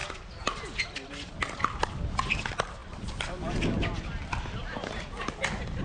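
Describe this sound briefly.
Pickleball play: paddles striking a plastic pickleball, giving repeated sharp pocks through the rally, over voices in the background.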